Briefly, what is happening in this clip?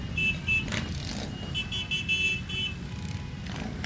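A procession of motorcycles riding past in a column, their engines making a dense, steady low rumble.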